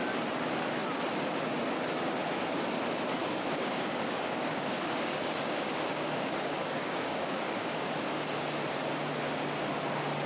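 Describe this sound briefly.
Surf breaking and washing up a sand beach, a steady rush of waves.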